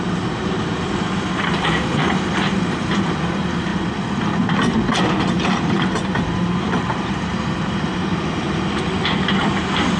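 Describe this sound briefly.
Hitachi hydraulic excavator working, its diesel engine running steadily with a low drone.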